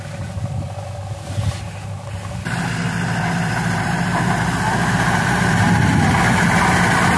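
Light goods truck's engine running as it drives across the yard, from about two and a half seconds in, growing louder as it comes closer.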